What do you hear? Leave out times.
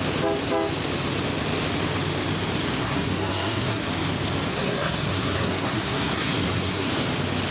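Union Pacific diesel freight train running past with a steady engine drone and rolling rumble.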